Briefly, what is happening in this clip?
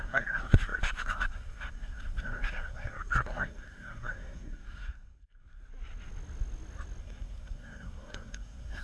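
Muffled voices picked up through a GoPro's waterproof housing, sounding narrow and nasal.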